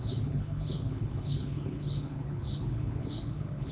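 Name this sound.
chirping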